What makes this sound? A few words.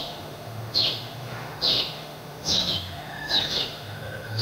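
bird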